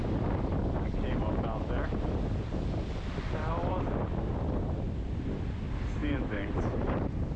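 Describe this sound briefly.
Strong wind buffeting the microphone as a heavy, continuous low rumble, with surf washing behind it and brief voice-like fragments now and then.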